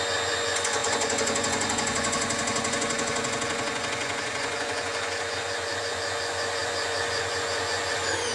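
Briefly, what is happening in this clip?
Machine tool running steadily while a gear cutter cuts teeth in the brass cam gear blank.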